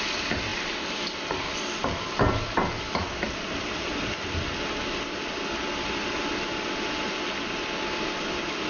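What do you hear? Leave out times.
Curry-seasoned goat meat and onions sizzling steadily in a hot wok.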